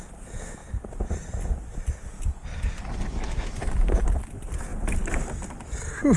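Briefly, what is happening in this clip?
Electric mountain bike ridden over rocky singletrack: a continuous low rumble of wind and tyres with a dense run of knocks and rattles from the bike jolting over loose rocks.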